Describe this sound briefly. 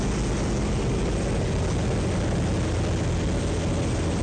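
Motorboat engine running loud and steady at cruising speed, with the rushing hiss of the churning wake behind the stern.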